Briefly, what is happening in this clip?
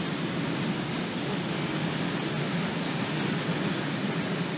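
Freight train of covered hopper wagons rolling past at close range: a steady rumble of steel wheels on the rails, with a run of sharp clicks in the first part.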